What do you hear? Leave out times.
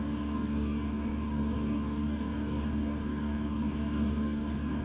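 Piston engine and propeller of a single-engine light airplane, heard from inside the cockpit: a loud, steady drone in level cruise, with no change in pitch or level.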